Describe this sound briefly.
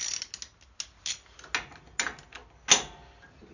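Ratchet wrench clicking in several short runs, with sharp metal knocks between, as a Briggs & Stratton Vanguard V-twin's crankshaft is worked round by hand at the flywheel nut. The flywheel with its modified starter ring gear is still stuck and will not turn freely.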